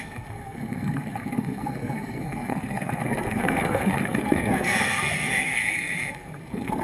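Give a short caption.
Underwater sound of scuba breathing.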